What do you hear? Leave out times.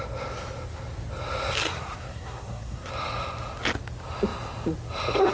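People breathing hard, with audible gasps.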